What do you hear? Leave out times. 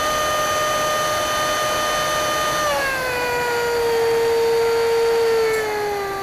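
Electric ducted fan of a foam RC F-16 model jet whining at a steady high pitch, with rushing air, heard from a camera inside the model.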